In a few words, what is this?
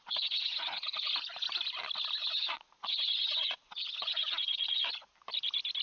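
stork chick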